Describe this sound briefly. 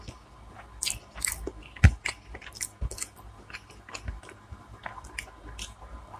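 Close-miked eating of hilsa fish biryani and fried hilsa.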